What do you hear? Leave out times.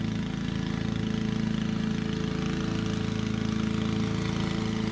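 Honda HRC216 commercial push mower's single-cylinder four-stroke engine running steadily while mowing grass.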